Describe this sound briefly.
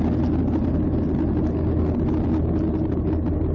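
Steady airliner cabin noise inside a Boeing 737 climbing after takeoff: the low rumble of the jet engines and the rush of air past the fuselage.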